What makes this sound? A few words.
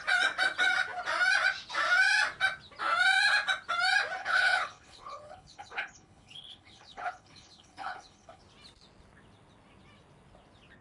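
chicken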